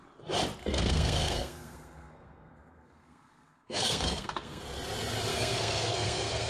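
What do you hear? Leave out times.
Reconstructed Megalania (giant extinct monitor lizard) vocalization, made by a person and digitally built from modern reptile and mammal sounds.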